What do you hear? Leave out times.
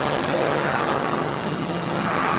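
1868 Hawthorn beam pumping engine running.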